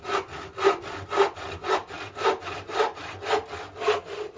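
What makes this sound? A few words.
saw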